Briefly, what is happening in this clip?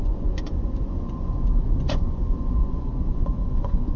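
Car cabin noise while driving: a steady low engine and road rumble, with the engine pitch rising and falling as the car speeds up and slows.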